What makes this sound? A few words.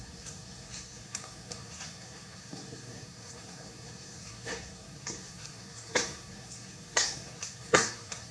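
feeding clicks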